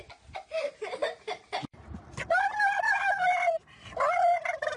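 A dog howling: two long, drawn-out calls, each about a second, in the second half, after a couple of seconds of short scrappy sounds.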